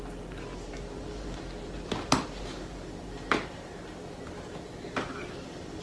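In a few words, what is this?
utensil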